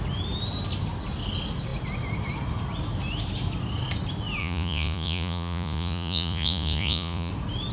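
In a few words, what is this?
birds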